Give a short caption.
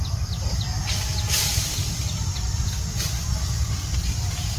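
Forest ambience.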